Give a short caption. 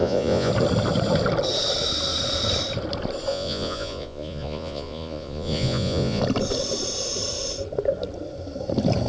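Scuba diver breathing through a regulator: a hiss with each inhale.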